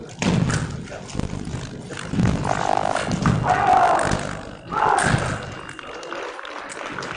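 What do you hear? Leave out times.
Indistinct voices in a large, echoing sports hall, with scattered thuds and taps.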